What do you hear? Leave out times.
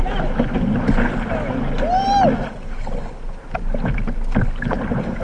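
Whitewater kayak paddling close to the boat: rushing river water with repeated splashes and knocks from the paddle strokes.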